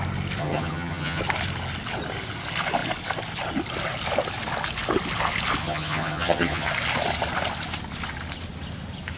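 Legs wading through shallow pond water: irregular sloshing and splashing with each step, easing off near the end as the wader leaves the water.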